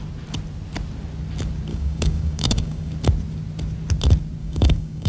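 Small pointed metal tool scraping and picking at the painted hair of a stone bust to take off a tiny sample of the hair dye: a string of irregular short clicks and scratches. A faint steady low hum lies underneath.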